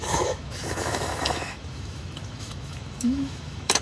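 Slurping of ramyeon broth drunk from a metal camp bowl: two noisy slurps in the first couple of seconds, then a brief low hum and a sharp click near the end.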